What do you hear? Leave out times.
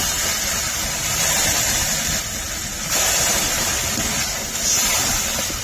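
Onion-tomato masala sizzling and hissing in hot oil after the spice-rinsing water has been poured in.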